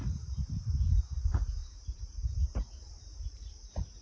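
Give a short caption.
Crickets or similar insects singing steadily in the grass.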